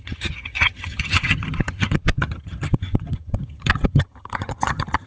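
Handling noise on a GoPro's own microphone as its chest-mount harness is strapped on: straps and clothing rubbing and scraping against the camera housing, with many sharp clicks and knocks. A low rumble under it stops about three and a half seconds in.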